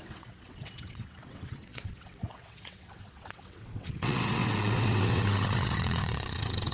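Mahindra Yuvo 585 DI tractor's diesel engine straining to pull itself out of deep paddy mud. It is faint at first, then loud and close from about four seconds in, its pitch sinking slowly under the load before it fades near the end.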